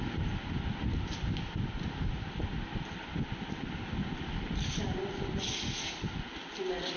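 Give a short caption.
People talking indistinctly in a room.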